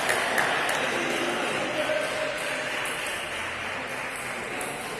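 Table tennis ball clicking sharply a few times, over a fading hum of hall noise and murmuring voices.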